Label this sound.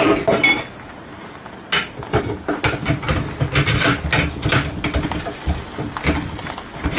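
fishing chair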